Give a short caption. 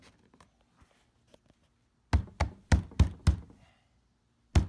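Plastic step-wedge support bracket on a Sea-Doo Spark being knocked into place by hand against the hull. A few light clicks and taps come first.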